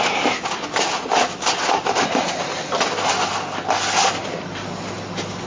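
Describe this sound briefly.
Clicks and rattles of a plastic static grass applicator cup being handled and refilled with static grass.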